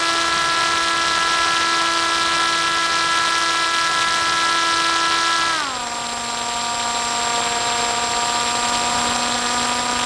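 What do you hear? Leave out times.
Electric motor and propeller of an FPV model aircraft running steadily over a constant rush of air, heard from the on-board camera.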